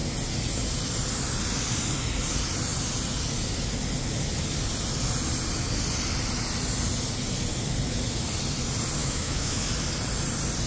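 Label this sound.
spray gun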